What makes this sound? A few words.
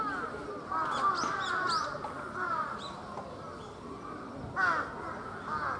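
bird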